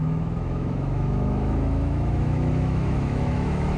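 2011 Chevrolet Camaro SS's 6.2-litre V8, heard from inside the cabin, accelerating hard through the gears. The revs drop at the very start as it changes up, climb steadily through the next gear, then break off for another shift near the end. It pulls without cutting out, the power-loss hesitation cured by a new OEM mass airflow sensor.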